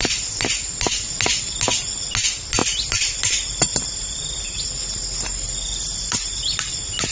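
Flat of a machete blade striking the tops of thin wooden stakes, driving them into the ground: about ten sharp knocks at two or three a second, a pause of about two seconds, then four more. Insects chirr steadily behind.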